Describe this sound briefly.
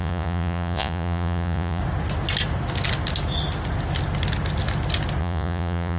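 Plastic snack wrapper crinkling in the hands.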